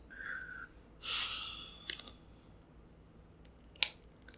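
King crab leg shell being bent and cracked by hand, giving a few sharp clicks and cracks, the loudest about four seconds in. A short breathy hiss comes about a second in. The shell is resisting and not snapping cleanly.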